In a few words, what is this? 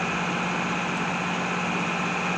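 machine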